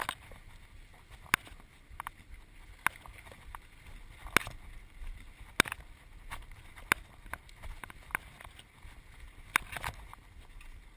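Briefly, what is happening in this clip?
Mountain bike rolling fast down a dirt singletrack: a steady low rumble of the tyres on the trail, with frequent sharp clicks and knocks at irregular intervals as the bike rattles over bumps and roots.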